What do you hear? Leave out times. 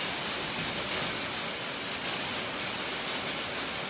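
Heavy rain hitting a tin roof: a dense, steady hiss.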